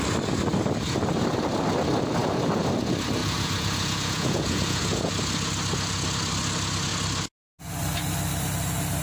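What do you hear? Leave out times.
A mobile crane's engine running steadily.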